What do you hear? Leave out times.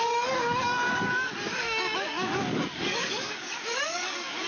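Nitro RC buggies' small glow engines whining on the track, several at once, their pitch rising and falling as they accelerate and back off.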